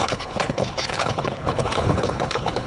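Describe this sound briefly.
Skateboard wheels rolling on rough pavement, broken by many sharp clacks of the board popping and landing.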